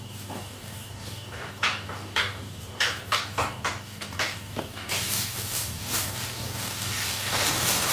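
Light taps and knocks of hands pressing and spreading minced-meat filling onto flatbread dough on a marble counter, over a steady machine hum. From about five seconds in, a loud hiss builds and is loudest near the end.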